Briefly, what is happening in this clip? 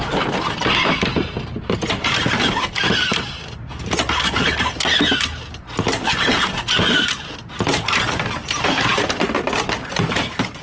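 Craftsman mower's Tecumseh 6.75 engine being cranked over and over by its recoil pull cord, about six pulls in a row, without firing. The cranking swirls gasoline poured into the crankcase to loosen oil sludged thick as paste.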